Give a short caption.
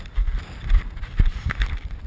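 Dog sled moving over snow behind a trotting team, with wind buffeting the camera microphone.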